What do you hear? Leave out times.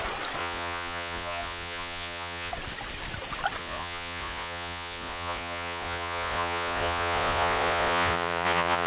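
Steady rain with small drops ticking, mixed with a rush of running water.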